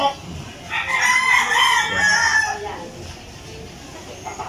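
A rooster crowing: one long crow starting about a second in and lasting about two seconds, then another crow beginning near the end.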